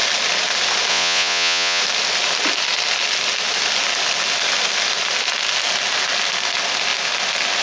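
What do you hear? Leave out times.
Shredded cabbage and carrots frying in a nonstick pan on high heat: a steady, even sizzle.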